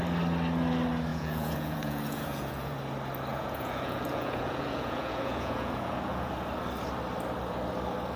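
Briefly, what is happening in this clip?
Water poured from a jug running down a chainsaw-carved wooden waterfall, with low tones that slide slowly downward.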